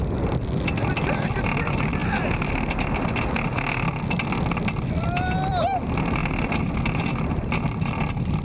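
Gerstlauer Eurofighter roller coaster train running at speed along its steel track, heard as a loud steady rush of wind and track rumble on an on-ride camera. A rider gives a short yell about five and a half seconds in.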